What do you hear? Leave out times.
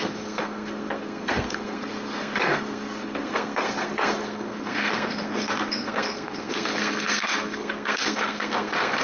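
Scattered knocks, clicks and rustles of someone moving about and handling papers, over a steady hum.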